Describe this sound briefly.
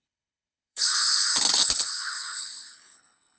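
MIG welder stitch-welding a sheet-steel repair patch: three bursts of arc crackle.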